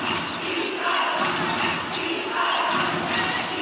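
A basketball being dribbled on a hardwood court, over the steady noise of an arena crowd.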